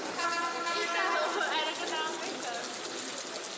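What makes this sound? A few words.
vehicle horn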